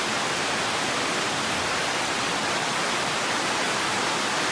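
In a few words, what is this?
rain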